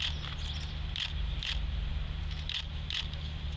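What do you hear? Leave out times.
Scattered sharp clicks at irregular intervals over a steady low hum.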